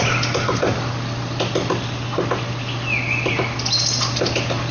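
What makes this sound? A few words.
woodpecker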